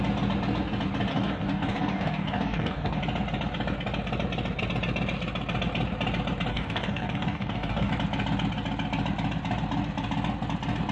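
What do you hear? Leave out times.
Harley-Davidson Sport Glide's Milwaukee-Eight 107 V-twin idling steadily through TAB Performance slip-on mufflers.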